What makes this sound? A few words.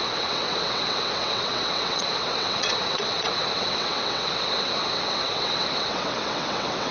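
insects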